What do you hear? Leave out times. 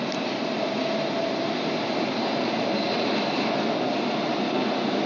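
Stockholm Metro C14 subway car running, heard from inside: a steady rumble with a whine that slowly rises in pitch while the noise grows louder as the train gathers speed. A couple of sharp clicks stand out.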